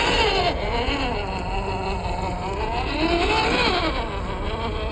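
Electric motor and gearbox of a WPL Toyota FJ40 scale RC crawler whining as the truck works through loose sand and gravel, the pitch rising and falling with the throttle, with one clear rise and fall near the end.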